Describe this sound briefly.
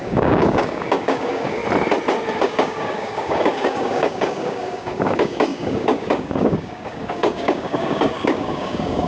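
Electric train rolling slowly through station pointwork, its wheels knocking over rail joints and switch frogs in an uneven run of clacks.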